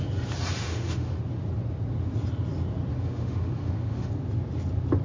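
A steady low hum, with a brief rustle about half a second in and a small click near the end.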